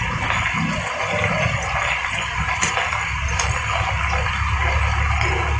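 Chopped onions and bell peppers frying in oil in a pan, a faint steady sizzle with a few small pops and crackles.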